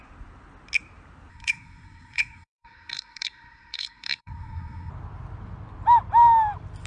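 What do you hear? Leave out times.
Handheld wooden animal-call instruments played in turn.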